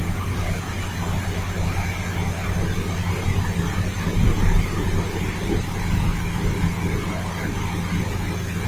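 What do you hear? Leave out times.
Steady low droning hum with an even hiss of background noise.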